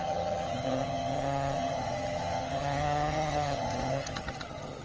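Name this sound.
chainsaw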